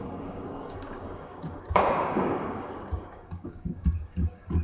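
Computer keyboard typing in scattered clicks and taps, with a sudden loud bang about two seconds in that fades over about a second.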